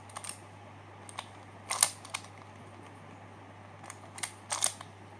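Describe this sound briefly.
ShengShou spring-tensioned skewb puzzle being turned by hand: irregular sharp plastic clicks as its pieces rotate, singly and in small clusters. A steady low hum runs underneath.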